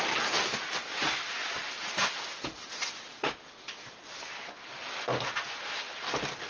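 Used shoes being handled on a heap: rustling and light knocks of soles and straps, with a sharp knock a little before five and a half seconds in as a pair of leather sandals is laid down on the pile.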